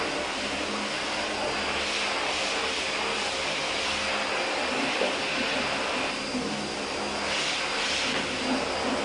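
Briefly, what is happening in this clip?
Hands scrubbing a dog's shampoo-lathered fur, wet rubbing and squishing, over a steady motor-like hum.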